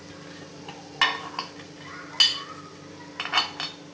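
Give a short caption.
A metal spoon clinking against a paniyaram pan as the dumplings are turned in their wells.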